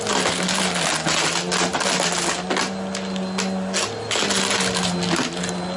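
Bissell bagless upright vacuum running with a steady hum while it sucks up small hard bits of debris, which clatter and tick rapidly as they rattle up through the floor head and tube. The motor's pitch dips briefly about three and a half seconds in.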